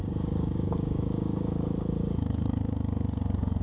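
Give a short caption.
Honda CRF230M's air-cooled single-cylinder four-stroke engine running under way.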